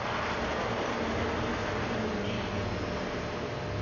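Steady background noise with a faint low hum and no distinct events.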